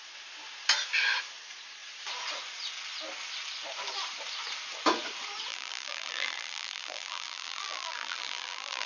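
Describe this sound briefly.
Food sizzling as it fries in a pan, under a steady hiss.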